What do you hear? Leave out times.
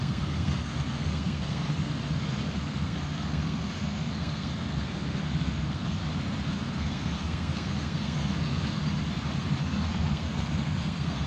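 Long freight train of open-top wagons running past at speed: a loud, steady rumble of wheels on the rails.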